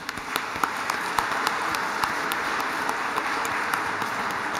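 A congregation applauding: many people clapping steadily.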